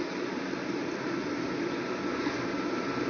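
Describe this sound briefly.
Steady room noise, a continuous hiss and hum.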